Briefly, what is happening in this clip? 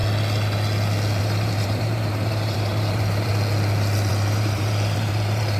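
A steady, unchanging low mechanical hum with one strong deep tone, like an engine or motor running at constant speed.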